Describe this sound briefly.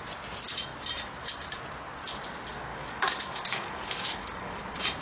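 Light metal clinks and rattles as the low-reverse piston's return spring and steel spring retainer are handled and set down into the aluminium transmission case, in several short clusters of clicks.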